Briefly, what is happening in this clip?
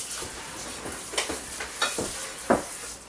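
Kitchen clatter: scattered light knocks and clinks, about a dozen, irregularly spaced, as a refrigerator door is shut and opened again and things are handled at the counter.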